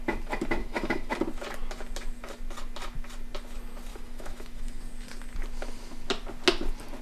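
A run of light clicks, taps and rattles from hands working on the bike, with a faint steady hum through the middle; the sound cuts off suddenly near the end.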